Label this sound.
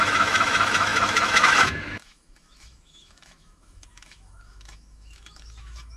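wood lathe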